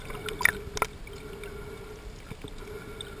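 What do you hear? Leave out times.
Underwater water noise picked up by a camera held below the surface while snorkeling: irregular knocks, crackles and gurgles from the swimmer's movement and the water, over a steady low hum.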